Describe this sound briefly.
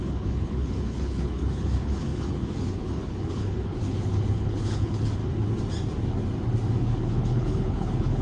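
LA Metro E Line light rail train heard from inside the car while running along the track: a steady rumble of wheels on rail, with scattered light clicks and rattles and a faint whine.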